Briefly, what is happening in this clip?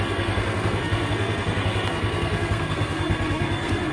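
Motorcycle engine running steadily at low speed, with a fast, even low pulse.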